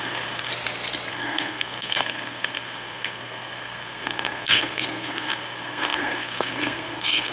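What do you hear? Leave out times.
A metal lock pick and tools working in a picked pin-tumbler lock cylinder: scattered small metallic clicks and scratchy scrapes, irregular.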